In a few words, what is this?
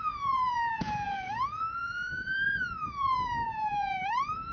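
siren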